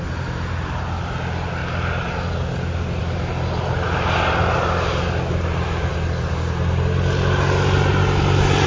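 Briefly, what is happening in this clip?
Engine and propeller of a high-wing single-engine light aircraft passing low overhead.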